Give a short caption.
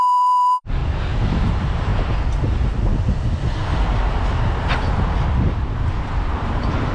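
Steady rumbling wind and road noise on the camera microphone while riding a bicycle through city streets, with traffic around.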